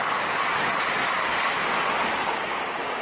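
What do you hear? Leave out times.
N700-series Tokaido Shinkansen trains passing at about 250 km/h: a loud, even rushing noise of wheels and air.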